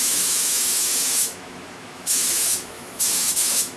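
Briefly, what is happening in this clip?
Gravity-feed air spray gun hissing in many short bursts as the trigger is pulled and released again and again while spraying paint.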